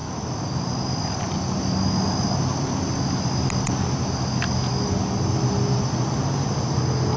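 Crickets trilling steadily at night, under the low rumble of a passing airplane that grows louder from about one and a half seconds in. Two sharp clicks come a little after the middle.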